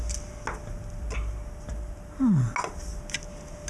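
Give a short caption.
Light clicks and knocks of a small plastic clock case and its parts being handled on a table: a few scattered taps.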